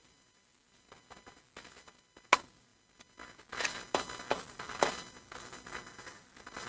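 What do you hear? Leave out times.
Pen tapping and scraping on the screen of an interactive whiteboard as words are written: a run of sharp, separate taps.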